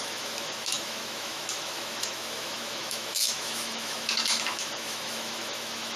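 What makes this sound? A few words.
power drill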